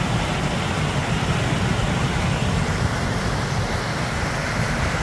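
A fast-flowing stream rushing in white water, a steady hiss of water, with wind buffeting the microphone and adding a low, fluttering rumble.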